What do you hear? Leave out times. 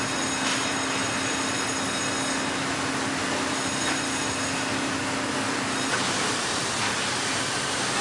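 Heller CNC four-roll hydraulic plate bending roll running as its rolls turn and bend a steel plate.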